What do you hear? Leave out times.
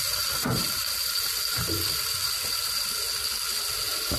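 Flour-dusted dorado pieces frying in oil in a stainless-steel pan.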